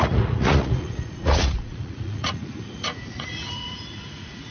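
A low rumble and a heavy thud, then a small hard object, a jade bangle, knocking on a hard surface three times at ever shorter gaps as it settles. Sustained tones of dramatic film score ring on after it.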